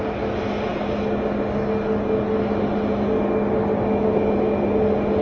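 Boeing 737 taxiing past with its twin jet engines at idle: a steady rushing sound carrying a low hum and a higher steady tone.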